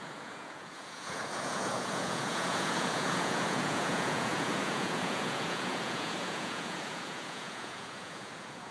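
Ocean surf washing onto a sandy beach: the rush swells about a second in, then slowly fades over several seconds.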